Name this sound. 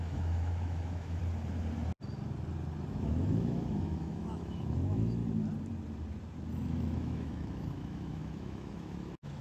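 engine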